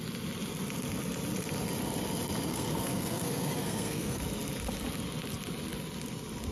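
Food sizzling in a hot frying pan: a steady crackling hiss that swells a little and eases off, ending in a sharp thump.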